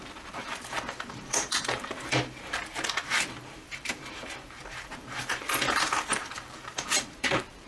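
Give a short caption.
Hands handling a leather wallet and its contents: rustling of leather, paper banknotes and cards, with scattered sharp clicks and taps.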